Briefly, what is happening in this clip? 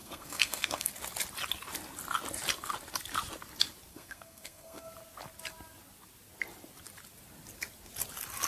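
Close-up eating sounds of a crispy banh chhev crepe with fresh lettuce and herbs: chewing and crunching, with crackling as the crisp crepe is torn apart by hand.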